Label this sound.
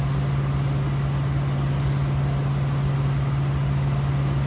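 motor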